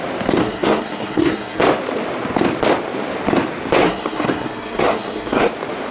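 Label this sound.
firework cake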